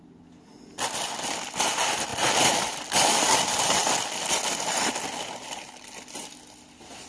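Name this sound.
packaging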